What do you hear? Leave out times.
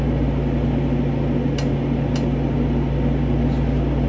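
A kitchen appliance motor hums steadily and low throughout. Over it come scattered soft clicks and rustles as raw bacon strips are peeled apart and laid down on a tray.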